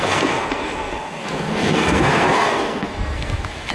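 Small surf washing onto the beach, with wind on the microphone; the wash grows louder about two seconds in.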